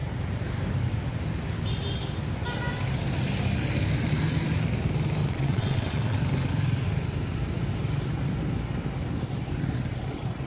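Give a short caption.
Motorcycle engine running steadily while riding at an even pace, with road noise.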